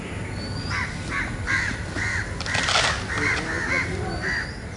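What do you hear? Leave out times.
Birds calling: many short calls repeated in quick succession, with a few higher, rising whistled notes from another bird between them.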